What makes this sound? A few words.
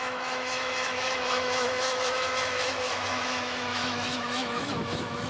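RC boat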